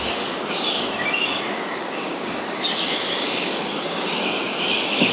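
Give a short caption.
Meadow ambience: a busy, continuous chorus of high chirps over a steady hiss of wind through the tall grass.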